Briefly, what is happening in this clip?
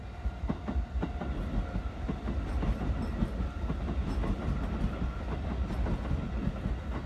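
Keikyu red electric commuter trains passing close by, first a Keikyu 800 series, later a 2000 series.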